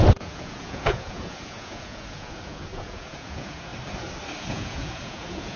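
Wind buffeting the microphone cuts off abruptly under half a second in. Then comes the steady wash of surf as the sea surges and foams in a coastal blowhole in the limestone cliffs, with a brief knock a little over half a second in.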